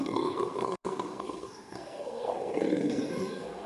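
Monkeys screaming, a continuous wavering call that sags and then swells again. The sound drops out completely for an instant about a second in.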